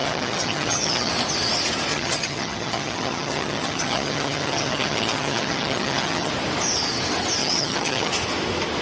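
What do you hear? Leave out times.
EX-2400 automatic carton folding and gluing machine running: a steady, loud clatter of its feed belts and rollers as corrugated cartons pass through.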